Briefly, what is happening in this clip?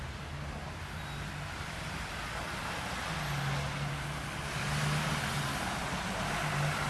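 Road traffic: cars and vans driving past on a wet, slushy street, with tyre hiss and engine hum.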